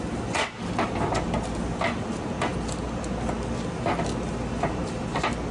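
Scattered light knocks and clicks, about seven in all and the sharpest about half a second in, as pastry twists are set out on a parchment-lined metal sheet pan, over a steady low hum. A short pitched sound right at the start.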